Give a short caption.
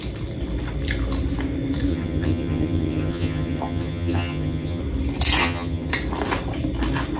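Close-up mouth sounds of someone chewing a mouthful of loaded nachos at length: soft wet clicks and crackles throughout.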